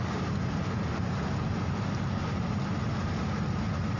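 Steady rumble of a vehicle driving on a wet road, heard from inside the cabin: engine and tyre noise with a faint hiss, level and unchanging.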